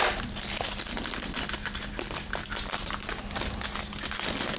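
A thin clear plastic bag crinkling and crackling as hands handle the bagged toy accessory, a quiet run of small, irregular crackles.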